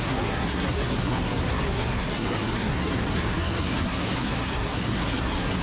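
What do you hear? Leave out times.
Kadiyanlena waterfall and its rain-swollen river rushing in a loud, steady roar of falling and churning water. The river is in spate after rain, with more water than usual.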